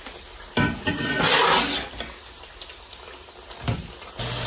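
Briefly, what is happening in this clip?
A spatula knocks a couple of times against the cast-iron skillet as fried falafel are lifted out.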